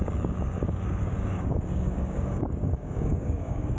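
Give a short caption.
Riding noise from a motor scooter in traffic: wind buffeting the microphone over the bike's engine and passing vehicles.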